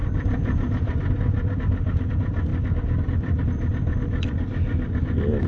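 An engine running steadily with an even, rapid pulse and a deep hum. A single sharp click comes about four seconds in.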